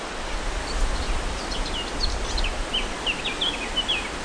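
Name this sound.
wind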